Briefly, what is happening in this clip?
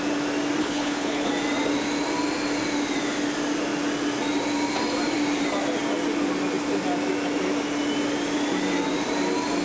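Lathe turning a metal shaft.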